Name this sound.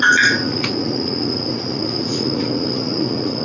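boiling water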